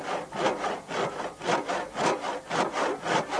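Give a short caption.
Hand drill boring into a wooden trunk.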